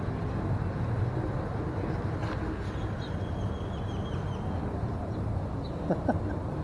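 Steady outdoor street ambience: an even low rumble of distant traffic, with a short louder sound about six seconds in.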